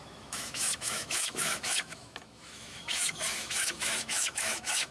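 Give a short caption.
Hacksaw cutting PVC pipe.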